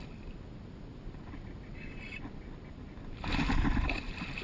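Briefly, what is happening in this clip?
A hooked pike thrashing at the surface beside a boat: a series of short splashes.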